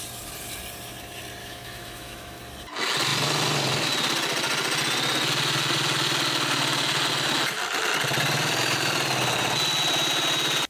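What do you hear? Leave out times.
Power tool cutting into medium-density fibreboard.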